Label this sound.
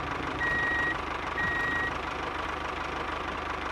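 vehicle engine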